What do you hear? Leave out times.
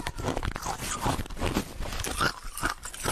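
Hard clear ice being bitten and chewed, close to the microphone: a rapid, continuous run of sharp cracking crunches.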